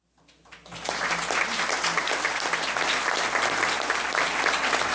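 Audience applauding, a dense patter of many hands clapping that fades up from silence within the first second.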